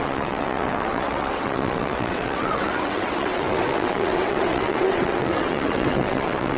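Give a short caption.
Steady wash of road traffic passing below a footbridge, mixed with wind on the microphone.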